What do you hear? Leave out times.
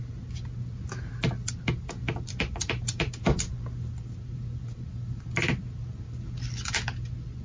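Irregular small clicks and taps of paper pieces and craft tools being handled on a cutting mat, over a low steady hum.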